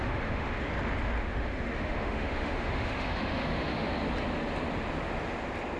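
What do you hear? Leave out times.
Steady loud rushing noise of wind buffeting the microphone while cycling, with the hiss of moving air and road.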